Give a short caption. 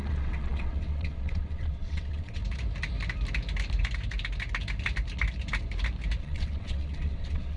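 Steady low rumble inside the cabin of an Airbus A321neo rolling on the ground after landing, engines at idle.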